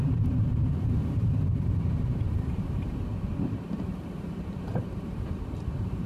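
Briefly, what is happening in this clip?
Car driving slowly along town streets.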